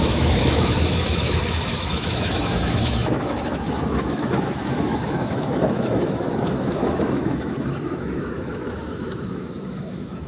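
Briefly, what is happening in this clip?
Automatic car wash heard from inside the car.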